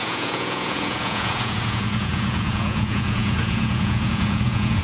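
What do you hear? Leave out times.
The 27-litre Rolls-Royce V12 aero engine of a 1930 Brooklands racer running under way as a steady deep drone.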